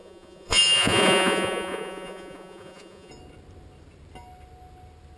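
A .308 bullet from an FN SPR A3G rifle strikes a steel plate target about half a second in, a sharp crack and a high ringing clang, heard from beside the target. About a third of a second later the rifle's report arrives from 300 yards away and rolls off over a couple of seconds.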